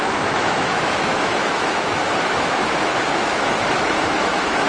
Pont d'Outrelepont, Malmedy, Belgique - Warche river
River is quite high.
Tech Note : Sony PCM-D100 internal microphones, wide position.
Wallonie, België / Belgique / Belgien